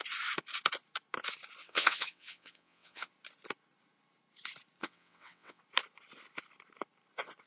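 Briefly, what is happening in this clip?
Paper being folded and creased by hand.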